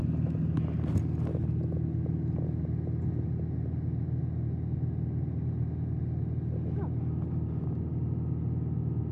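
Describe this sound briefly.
A vehicle engine running steadily, its pitch shifting slightly now and then.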